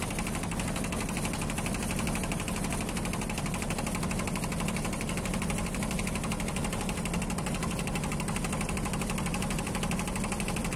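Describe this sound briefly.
Inboard engine of a wooden motor boat running steadily under way with a rapid, even pulse, over the rush of water along the hull.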